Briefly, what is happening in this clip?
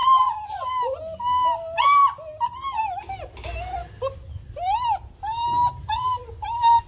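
German Shepherd puppies whimpering and whining in short, high, arched cries.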